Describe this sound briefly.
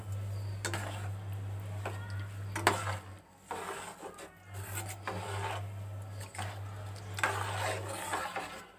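Slotted metal spoon stirring soup in an aluminium kadhai, clinking and scraping against the pan's sides and bottom.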